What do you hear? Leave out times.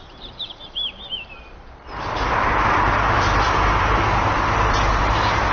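A small bird chirping quietly, with a run of quick, high, warbling chirps.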